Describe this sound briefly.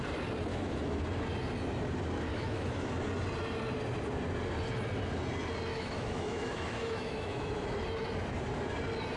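Double-stack intermodal well cars rolling past: a steady clatter of steel wheels on rail, with a steady ringing tone and faint wavering wheel squeals.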